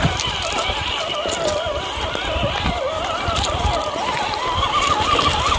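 Electric motor and drivetrain of a Traction Hobby Cragsman RC crawler whining as it crawls over loose rocks. The pitch wavers with the throttle and rises partway through, over scattered clicks of tyres and stones.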